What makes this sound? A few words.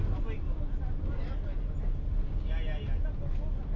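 bus engine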